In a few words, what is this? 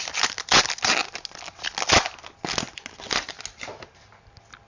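card pack wrapper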